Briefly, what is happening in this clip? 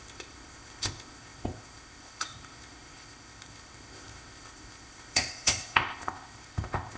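Pot of fish and mustard-green soup cooking on the hob, a faint steady bubbling hiss with a few scattered pops.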